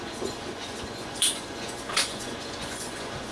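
Two short, faint clicks of small plastic game pieces being handled on a tabletop, as the Bean Boozled spinner is spun.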